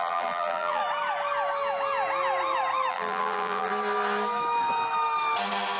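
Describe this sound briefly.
Fire truck sirens.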